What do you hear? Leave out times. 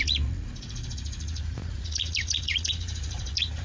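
Bar-winged prinia (ciblek) singing: quick high chirps run together in short rattling phrases, one after another with brief pauses.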